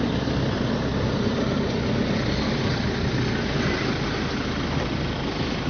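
A vehicle engine idling steadily, a low even rumble.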